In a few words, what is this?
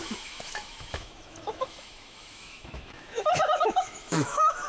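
voice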